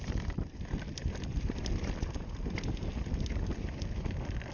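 Enduro mountain bike riding fast down a rough dirt trail: a steady rumble of tyres and wind on the microphone, with many quick clicks and knocks from the bike rattling over bumps.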